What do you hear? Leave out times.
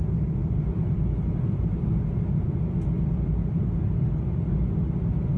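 Boeing 777-300ER cabin noise in cruise, heard from a window seat by the wing: a steady, low rumble of the GE90-115B engines and of air rushing past the fuselage, unchanging throughout.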